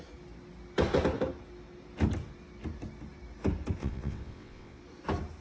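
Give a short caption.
Kitchen pantry cabinet doors being opened, giving a run of sharp knocks and clatters from the doors and their knobs.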